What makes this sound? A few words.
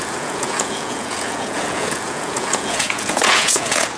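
skateboard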